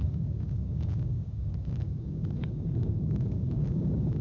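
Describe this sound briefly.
Atlas V rocket's RD-180 first-stage engine in powered ascent, heard from the ground as a steady deep rumble with scattered sharp crackles.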